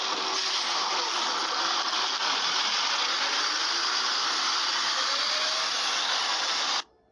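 Loud steady rushing noise from a Volvo bus with Wright bodywork pulling away, with a faint whine rising in pitch through the middle; the sound cuts off suddenly near the end.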